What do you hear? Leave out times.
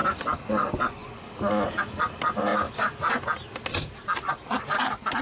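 Several ducks quacking in quick, overlapping calls, still shut in their wooden coop as its door is opened.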